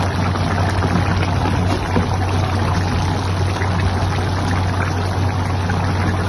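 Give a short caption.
Thick tomato-based stew boiling in a pan: a steady bubbling with small pops of bursting bubbles, over a low steady hum.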